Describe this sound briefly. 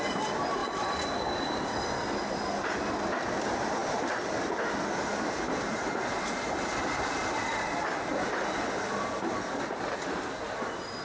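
An R68 subway train passing close and pulling away, its wheels rumbling and clattering over the rails with short, high squeals.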